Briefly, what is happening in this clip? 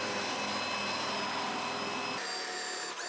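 Drill motor driving a homemade jet pump, running with a steady high whine, its pitch changing abruptly a few times, with water spraying from the jet nozzle.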